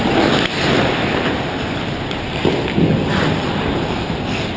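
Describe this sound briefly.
Ice hockey play heard from the goal: a constant rasp of skate blades scraping the ice, with sharp clacks of sticks and puck now and then.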